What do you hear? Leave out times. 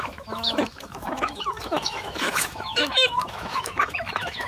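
Hens and roosters clucking as they feed, with many quick taps of beaks pecking at coconut halves and a plastic feed tray.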